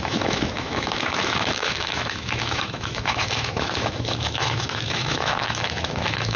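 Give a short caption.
Plastic packaging crinkling and crackling as it is handled and pulled open, with irregular sharp crackles.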